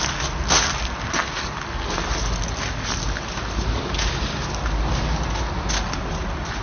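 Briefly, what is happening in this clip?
Footsteps crunching on gravel, irregular and uneven, over a steady low rumble.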